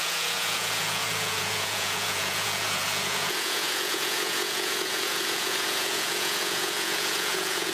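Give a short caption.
Corded jigsaw cutting a register opening through the floor, running together with a shop vacuum that sucks up the sawdust at the blade: a steady motor noise whose pitch shifts a little now and then.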